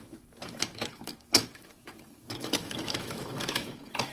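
Irregular small clicks and rattles, like objects being handled, with one sharp louder click about one and a half seconds in.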